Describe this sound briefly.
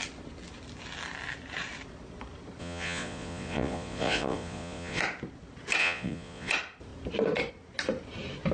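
Kitchen prep sounds: a small knife cutting a banana against a wooden cutting board, and banana pieces and blueberries dropping into a plastic blender jar, heard as a run of sharp clicks and knocks.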